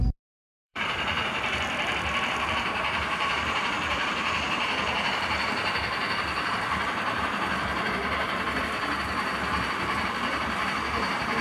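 HO scale model Union Pacific steam locomotive running along the track with its tenders: a steady mechanical whirr of the motor and gears with a fast, even pulsing underneath, beginning about half a second in.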